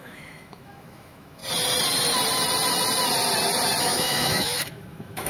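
Stanley cordless drill running steadily for about three seconds, then briefly in short bursts near the end.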